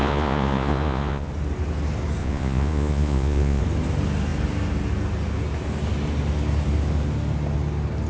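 Steady low rumble of city street traffic, with low held tones under it; a brighter layer of noise drops away about one and a half seconds in.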